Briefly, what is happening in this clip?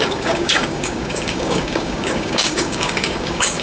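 Metal cutlery clinking against ceramic plates and bowls during a meal: a string of light, irregular clicks.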